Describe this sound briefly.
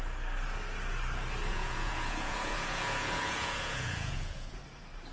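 A car passing close by: engine rumble.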